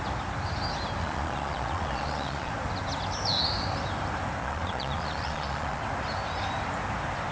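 Outdoor ambience: scattered short songbird chirps and calls, including one longer swooping note a few seconds in, over a steady low background rumble.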